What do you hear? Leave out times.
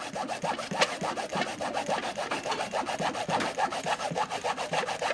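Hacksaw blade sawing through the plastic case of a sealed motorcycle battery along the lid seam, in quick back-and-forth strokes.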